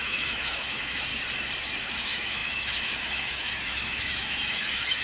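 A flock of common starlings chattering: a dense, steady mass of short clicks, rattles and whistles with no pause.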